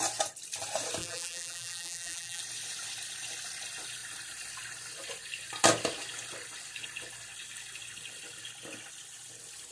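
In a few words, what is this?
water tap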